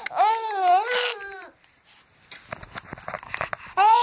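Baby's high-pitched squealing laugh: one long squeal that bends up and down in pitch just after the start, then a quieter pause with soft scuffing, and another squeal beginning near the end.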